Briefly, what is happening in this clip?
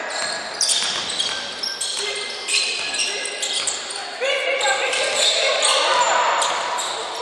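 Basketball bouncing on a hardwood court during play, with repeated short impacts throughout, echoing in a large sports hall.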